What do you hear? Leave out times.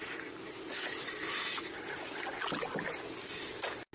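A canoe being paddled through still water: a few faint, scattered paddle dips and water sounds over a steady thin high tone.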